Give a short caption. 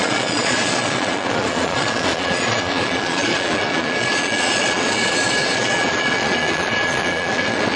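Double-stack container freight train rolling steadily past, a continuous rumble and clatter of railcar wheels on the rails. Two thin steady high tones sound over it through much of the passage.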